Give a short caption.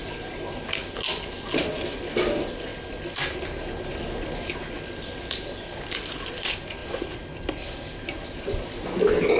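Close-up wet eating sounds: mouth smacks and chewing with scattered sharp clicks, and fingers squishing rice and dal.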